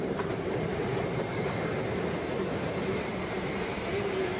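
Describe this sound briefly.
Steady rushing cabin noise inside a parked Boeing 777-300ER airliner during boarding.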